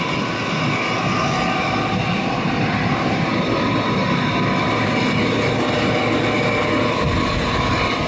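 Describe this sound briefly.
Steady machinery noise in a factory workshop: a continuous mechanical din with faint steady tones running through it.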